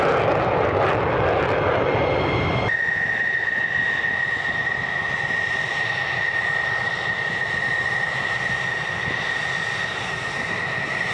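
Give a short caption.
F-16 Fighting Falcon jet engine noise.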